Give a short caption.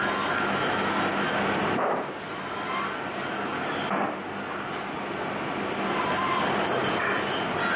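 Carving knife paring a pine Dala horse blank: continuous scraping, crunchy cuts through the wood with squeaky tones, broken by a few sharp knocks.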